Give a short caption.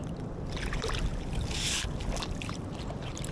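Water sloshing and splashing at close range.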